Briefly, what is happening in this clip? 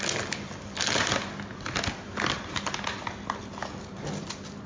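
A plastic pouch of sea salt crinkling as it is handled and opened.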